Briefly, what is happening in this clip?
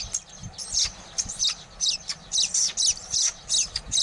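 Baya weaver nestlings begging.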